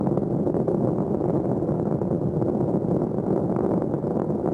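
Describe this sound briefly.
Space Shuttle rocket rumble during ascent: a steady, low rumble with faint scattered crackle.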